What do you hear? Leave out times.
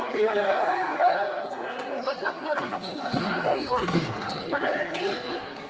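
Basketball play in a gym: a ball bouncing on the court floor and sharp squeaks and clicks from the players, with voices calling out over it.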